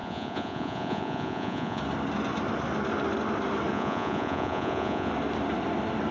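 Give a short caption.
Twin WAG-7 electric locomotives running light past the listener: the wheels rumble and clatter on the rails under the locomotives' steady hum.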